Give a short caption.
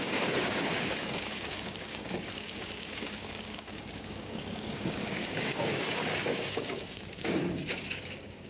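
Heavy diesel earthmoving machinery at work.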